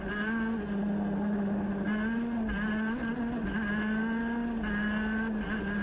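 Onboard sound of a high-revving racing engine held near the top of its revs while accelerating hard, the note briefly dipping several times as it changes up through the gears.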